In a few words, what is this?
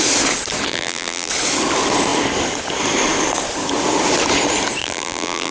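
footsteps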